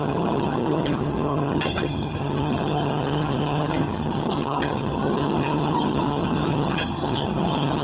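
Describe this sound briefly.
Passenger train coaches rolling past close by: a steady rumble of wheels on rail, with sharp clanks.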